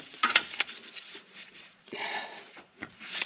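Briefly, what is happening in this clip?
Gloved hands rubbing and scraping a rubber sway bar bushing and its metal bracket into place on a car's rear sway bar, with scattered clicks and clinks of metal.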